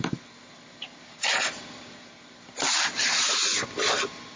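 Camera handling noise: a few sharp clicks, then rubbing and hissing bursts, the longest lasting about a second, as the camera is picked up and turned.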